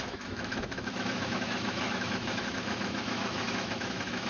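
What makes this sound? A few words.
model aircraft engine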